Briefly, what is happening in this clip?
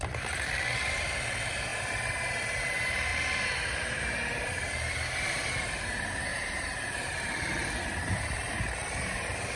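Corded electric polisher with a wool pad buffing a wet-sanded plastic headlight lens with compound.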